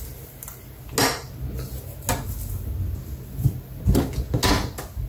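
Kitchen handling sounds while ripe bananas are peeled over a mixing bowl: about four short, scattered clicks and knocks against quiet room tone.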